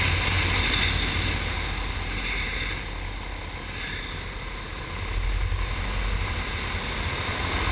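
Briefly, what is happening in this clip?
Paramotor engine and propeller running steadily in flight, mixed with wind rush over the microphone.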